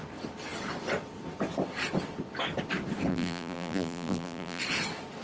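Bull terrier playing rough on a couch, snapping at a hand: irregular short scuffles and rubbing of a duvet, with a few sharp clicks of its jaws and the dog's breathing.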